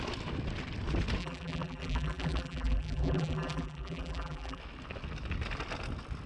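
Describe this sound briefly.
Trek full-suspension mountain bike ridden fast down a rocky, muddy singletrack: a constant rumble of knobby tyres over stones and roots, with frequent knocks and rattles from the bike.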